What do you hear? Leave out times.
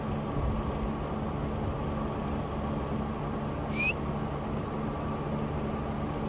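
Farm vehicle's engine running steadily at low revs, a constant low hum.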